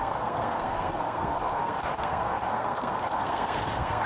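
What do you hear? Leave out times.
Two dogs' paws scuffing and pattering on dry, leaf-strewn dirt as they run and play, heard as scattered light clicks and rustles over a steady background hiss.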